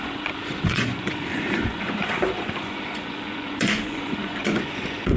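Camera handling noise: a few sharp, irregular knocks and clicks over a faint steady hum.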